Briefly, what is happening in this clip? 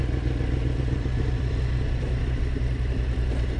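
Yamaha FZ1's inline-four engine running steadily as the motorcycle rides along at low speed.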